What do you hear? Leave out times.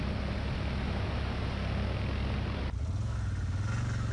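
Side-by-side UTV engine running steadily while riding a trail, with a haze of tyre and wind noise.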